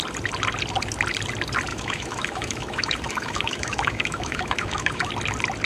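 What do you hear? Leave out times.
Water steadily trickling and splashing in a running stone birdbath fountain, with the bubbler stirring the basin's surface.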